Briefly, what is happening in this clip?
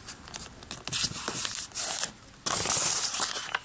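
A sheet of A5 copy paper being folded by hand into a paper airplane: irregular rustling and crinkling, broken by sharp crackles as fingers press and crease the folds flat.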